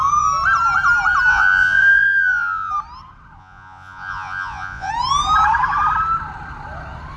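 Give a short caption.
Massed sirens of police cars, fire trucks and ambulances sounding together, many rising and falling wails overlapping.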